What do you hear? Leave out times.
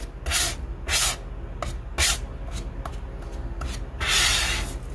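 Palette knife scraping and spreading thick, freshly made oil paint across the paint-making plate. Scattered short scrapes come first.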